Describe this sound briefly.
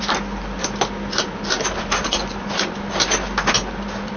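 A pointed steel tool scratching the leather in short, sharp, irregular strokes, often in quick clusters, scuffing the edge strip of a leather panel to roughen it for glue. A faint steady hum runs underneath.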